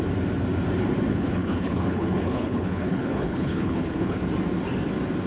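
Steady mechanical rumble and hum of a gondola lift cabin riding its haul cable, with a faint high squeal from the rope and wheels.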